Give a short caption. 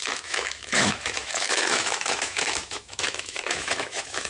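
Packaging being unwrapped by hand: wrapping crinkled, crackled and torn open in a busy, irregular run of rustles.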